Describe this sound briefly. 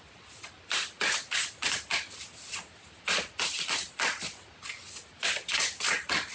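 Deck of oracle cards shuffled by hand.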